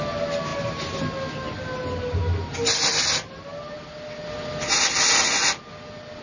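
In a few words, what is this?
welding arc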